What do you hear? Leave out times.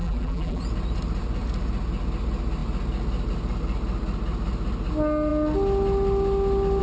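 Class 35 Hymek diesel-hydraulic locomotive idling.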